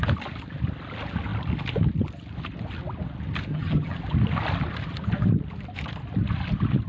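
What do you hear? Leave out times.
Wind buffeting the microphone and water slapping against a boat's hull, with irregular knocks, rustles and splashes as a wet trammel net is hauled by hand over the gunwale.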